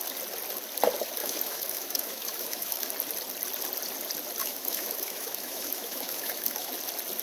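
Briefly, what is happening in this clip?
Shallow rocky creek running steadily over stones, broken by a few brief splashes and knocks as the creek bed is worked by hand and tool.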